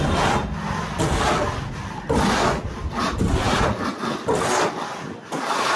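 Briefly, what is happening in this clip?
Masons' tools scraping through wet cement mortar: a mortar hoe dragged across the concrete floor and trowels working plaster onto a wall corner.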